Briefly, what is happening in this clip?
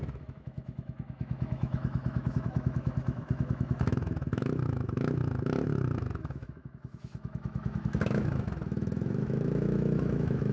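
TVS Apache RTR 180's single-cylinder engine running through an aftermarket slip-on muffler with its dB killer removed. It idles with a pulsing beat and is revved up and let fall back several times.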